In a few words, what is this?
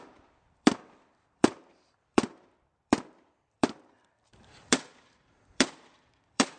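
TV screen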